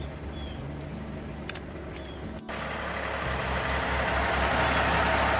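Heavy diesel engines running with a steady low rumble. After a cut about two and a half seconds in, a semi truck's engine runs louder, with a hiss that grows stronger toward the end.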